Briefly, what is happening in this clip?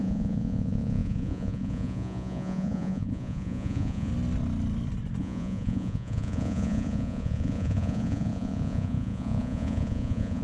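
Enduro dirt bike engines revving up and down, the pitch rising and falling constantly as the throttle is worked on a rough trail.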